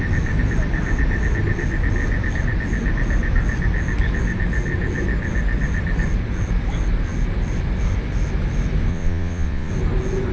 BiHu Park, Taipei City - Sitting next to the lake
Sitting next to the lake, Traffic Sound, People walking and running, Frogs sound
Binaural recordings